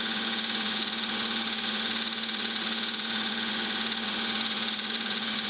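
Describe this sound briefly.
Film projector running: a steady mechanical whir with a constant low hum that does not change.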